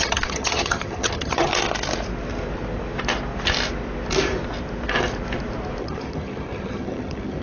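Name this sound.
plastic bag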